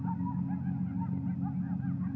Bartlett, CA, USA - Coyotes Howling with Aeolian Harp in Background
Metabolic Studio Sonic Division Archives:
Recording of a coyotes howling outside abandoned factory next to a large silo turned into an Aeolian Harp. Background droning tones are the harp itself which is a series of metal strings running along side the outside of silo. Two microphones are placed in abandoned factory and near the aeolian harp/silo